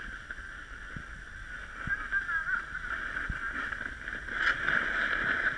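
Snowboard sliding over packed snow: a muffled rushing scrape with a low rumble and a few soft knocks, and a sharp click near the end.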